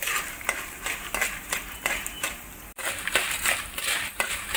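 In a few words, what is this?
stirring and frying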